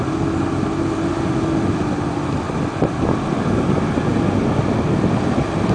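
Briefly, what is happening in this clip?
Alvis Stalwart 6x6 amphibious truck's engine running steadily under load as the truck drives through deep water and mud.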